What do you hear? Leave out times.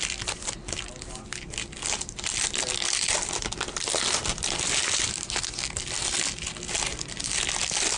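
Foil trading-card pack wrappers being torn open and crinkled by hand, an irregular run of crackling rustles.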